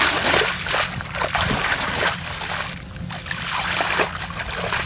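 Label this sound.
wading footsteps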